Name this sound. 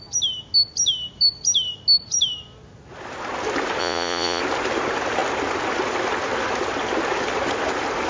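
crickets, birds, stream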